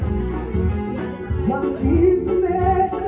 At Dashen Bet, all evenings, two men and a woman interpret popular and traditional songs. In this sound, the most old man sings and dances (better than Tom Jones).
Au Dashen Bet, tous les soirs, deux hommes et une femme interprètent des chansons populaires et traditionnelles. Dans ce son, l' homme le plus vieux les chante et danse (mieux Que Tom Jones).
Addis Ababa, Ethiopia, January 2015